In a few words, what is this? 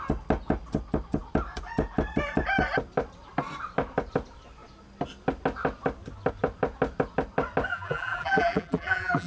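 cleaver chopping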